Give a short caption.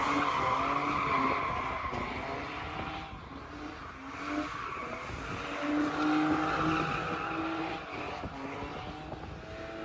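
Two BMW drift cars circling in tandem: engines revving up and down over and over, with the rear tyres spinning and screeching.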